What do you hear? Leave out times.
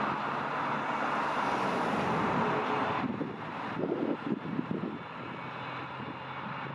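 Lockheed Martin F-22 Raptor's twin Pratt & Whitney F119 turbofans running at low power as the jet rolls along the runway, a steady jet roar with a faint whine.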